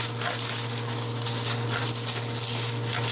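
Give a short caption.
Plastic-gloved hands smearing thick kimchi seasoning paste onto salted napa cabbage leaves: wet squishing and crackling of the gloves and the plastic wrap, with many small scattered clicks.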